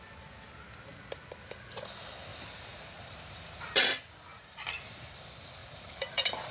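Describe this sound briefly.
Metal ladle stirring goat intestine and bottle gourd curry in a metal pot over a wood fire.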